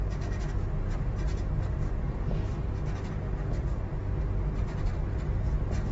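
Felt-tip marker writing on paper: faint, short strokes one after another.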